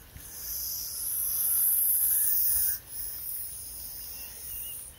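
Bull snake hissing in two long, breathy exhalations of two to three seconds each, with a short break between them: a defensive hiss at a threatening cat.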